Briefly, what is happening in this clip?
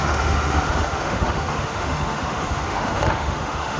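Sport motorcycle engine running at steady road speed under heavy wind rush on the microphone.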